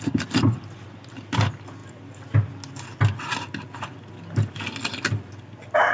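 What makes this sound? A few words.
rooster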